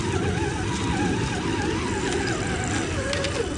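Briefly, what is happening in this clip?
Electric motors and gearboxes of battery-powered radio-controlled scale crawler trucks whining as they drive over the forest floor.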